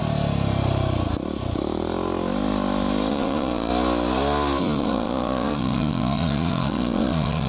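Single-cylinder four-stroke engine of a 2010 Yamaha WR250R dual-sport motorcycle running under way on a dirt trail. Its pitch rises and falls with the throttle, with a quick dip and pickup in the middle, over the rumble of the ride.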